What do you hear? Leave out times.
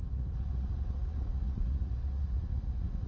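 BMW F700GS parallel-twin engine running steadily while riding at road speed, mixed with a steady low wind rumble on the action camera's microphone.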